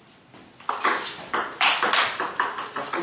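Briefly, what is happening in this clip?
Table tennis ball being played back and forth: quick sharp clicks of the ball off the bats, one of them faced with long-pips rubber, and bounces on the table.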